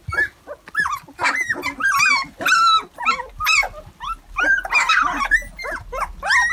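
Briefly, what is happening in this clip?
A litter of 16-day-old Dalmatian puppies whining and squeaking, many short high calls overlapping almost without a break.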